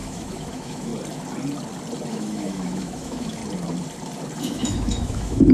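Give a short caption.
Water trickling steadily.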